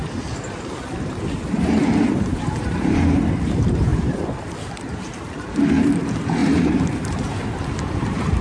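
Wind buffeting the microphone over a steady outdoor noise, with four short louder swells, two in the first half and two close together later.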